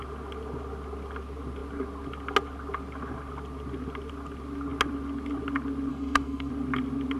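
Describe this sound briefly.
Underwater ambience picked up by a camera below the surface.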